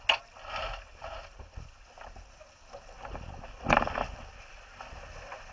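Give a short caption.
Water rushing and splashing along the hull of a Laser 4000 sailing dinghy under way, heard from a camera mounted low on the hull.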